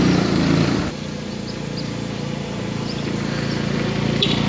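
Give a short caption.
Motor vehicle engine running, in short clips cut together.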